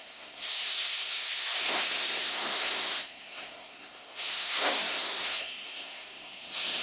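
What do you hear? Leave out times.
A gravity-feed paint spray gun on compressed air spraying a coat of paint.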